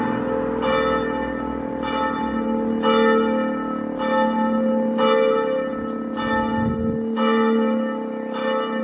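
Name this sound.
church bell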